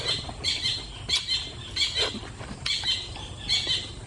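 A man chewing and smacking his lips loudly while eating frog meat and rice by hand, in an even rhythm of about one chew every two-thirds of a second, with sharp crunchy clicks.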